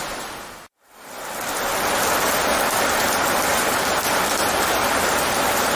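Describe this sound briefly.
Rain falling fast on wet pavement, a steady hiss of many drops.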